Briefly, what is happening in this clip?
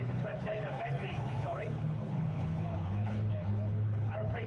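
Several banger racing cars' engines running and revving together around the track, under a public-address commentator's voice.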